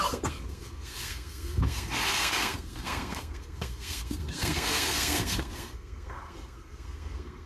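A man blowing out two long, hard breaths with effort while handling a heavy load. There is a sharp click near the start, a knock about one and a half seconds in, and some scuffing.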